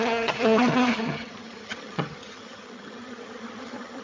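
Honeybees buzzing close by, strongest in the first second and a half and then faint, with a couple of sharp knocks from the wooden hive boxes as the hive is opened.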